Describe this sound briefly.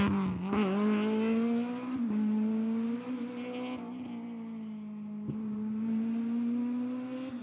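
Rally car engines revving hard and changing gear as the cars pass one after another at full speed, about three passes in all, each rising and falling. A few sharp pops are heard between gear changes.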